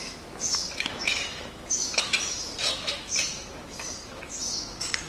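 Small birds chirping in short repeated calls about every half second, with a few light metal clicks as the main bearing caps are handled on a bare Mitsubishi 4B10 engine block.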